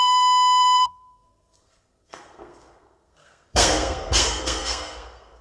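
Workout timer's long start beep, about a second long, right after the countdown beeps. About three seconds later a barbell loaded with bumper plates crashes and clatters, two hits about half a second apart with the plates ringing on.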